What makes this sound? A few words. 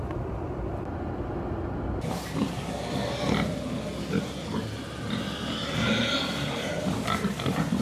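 pig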